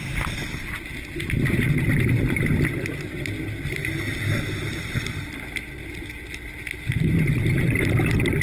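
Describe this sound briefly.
A scuba diver's exhaled breath bubbling out of the regulator, heard underwater through the camera housing.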